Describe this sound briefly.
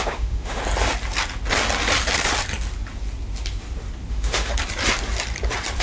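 Rustling and crinkling of packaging as items are handled and unwrapped, in irregular bursts with small clicks and knocks between.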